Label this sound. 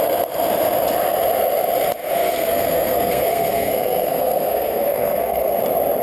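skateboard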